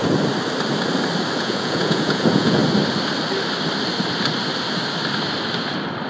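Rain falling steadily in a storm: a continuous rushing noise with a low rumble underneath.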